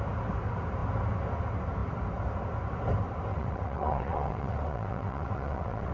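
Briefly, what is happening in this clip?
Vista Car limited express train running at speed, heard from inside a passenger compartment: a steady low rumble of the wheels on the rails.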